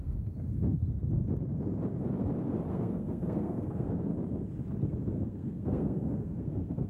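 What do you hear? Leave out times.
Strong wind buffeting the microphone on an open boat deck.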